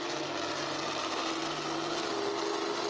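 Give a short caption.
Lifted mega truck's engine running hard as it drives the dirt track: a steady, raspy drone whose pitch shifts slowly.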